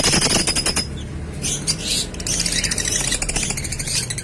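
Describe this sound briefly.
Lovebirds chattering in a cage.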